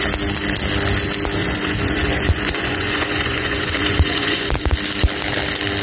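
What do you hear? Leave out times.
Electric arc welding on steel reinforcing bar: the arc gives a steady, dense crackling hiss.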